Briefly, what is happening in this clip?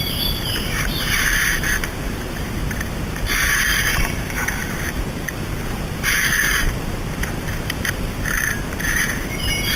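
A PFERD CS-X filing guide, with its round file and flat raker file together, rasping across a chainsaw chain's cutters and depth gauges as the cutters are sharpened.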